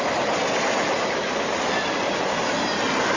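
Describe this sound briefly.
Freight train of covered hoppers and gondolas passing close by.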